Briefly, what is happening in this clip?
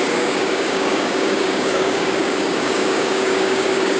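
Subway train standing at the platform with its doors open: a steady hum with one constant tone over an even rush of equipment and ventilation noise.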